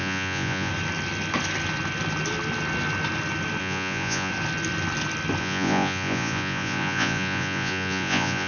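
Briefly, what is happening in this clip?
Chicken curry simmering in a metal pan on a gas stove, a steady bubbling hiss. A wooden spoon knocks against the pan now and then as the curry is stirred.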